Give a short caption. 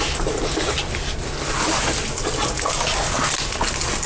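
Hands pressing and smoothing a rolled-out diamond painting canvas under its clear plastic film: irregular soft rustling and crinkling of the plastic with scattered light taps, over a low steady hum.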